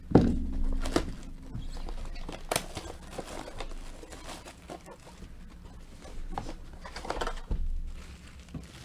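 A shrink-wrapped cardboard trading-card hobby box being handled and opened: plastic wrap crinkling and tearing, with several light knocks of the cardboard boxes against the table.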